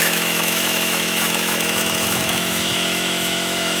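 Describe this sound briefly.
Small engine of a walk-behind rice binder running steadily.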